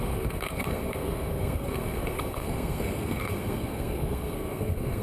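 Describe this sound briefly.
Wind rushing over the microphone of a camera on a moving bicycle, with road noise, a steady hum and scattered small knocks and rattles.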